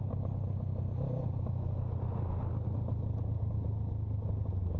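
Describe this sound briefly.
Honda CB500F's parallel-twin engine running steadily while the motorcycle rides along, heard from the rider's position.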